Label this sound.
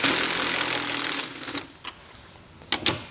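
impact driver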